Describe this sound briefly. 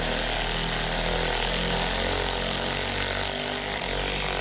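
WorkPro 3/8-inch cordless ratchet running continuously with its socket on a bracket bolt.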